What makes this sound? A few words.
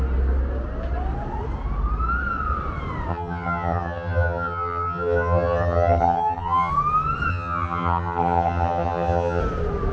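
siren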